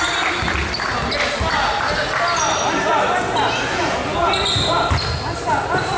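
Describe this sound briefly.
A basketball bouncing on a court, with frequent short sneaker squeaks and voices echoing in a gym.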